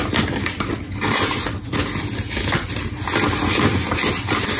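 Paper banknotes rustling and crinkling as bills are handled and slipped into a cash envelope, in soft irregular bursts.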